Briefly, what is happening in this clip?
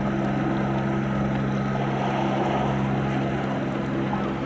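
Steady low drone of a boat's diesel engine carrying across the water.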